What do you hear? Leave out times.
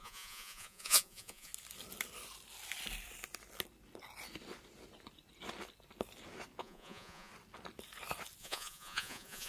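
Close-miked eating of juicy apple slices: crisp bites and crunching chews, heard as many sharp, irregular crunches.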